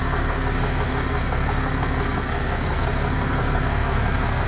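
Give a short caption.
Tow truck engine running steadily.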